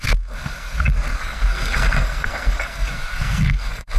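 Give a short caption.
Whitewater rapids rushing and splashing right at a helmet-mounted action camera.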